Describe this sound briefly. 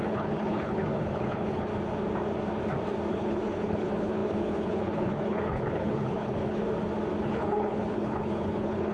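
Liebherr 944 C hydraulic crawler excavator's diesel engine running steadily under working load, a constant hum, with a few sharp knocks of masonry and rubble as the bucket breaks into the building.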